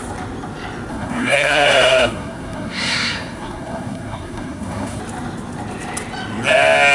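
Sheep bleating twice, about five seconds apart: each bleat is loud, wavering and under a second long.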